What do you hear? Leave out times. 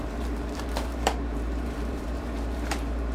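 A few light clicks and a crinkling plastic bag as a soldering-iron holder is unpacked by hand, over a steady low hum.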